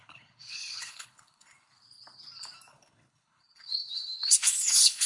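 Baby macaque's high-pitched squeals and cries, in separate bursts at first, then louder and coming thick and fast over the last second and a half, as it struggles in its mother's tight hold.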